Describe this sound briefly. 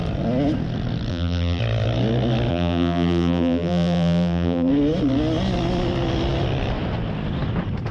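KTM 85 motocross bike's two-stroke single-cylinder engine being ridden hard, its pitch rising and falling again and again with throttle and gear changes.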